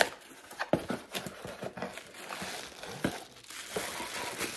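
Small cardboard box being opened, with a few sharp clicks and knocks in the first second or so, then clear plastic wrapping crinkling and rustling as it is handled.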